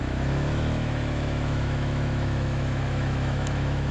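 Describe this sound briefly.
ATV (four-wheeler) engine running while it is ridden along a trail, its pitch rising and falling with the throttle.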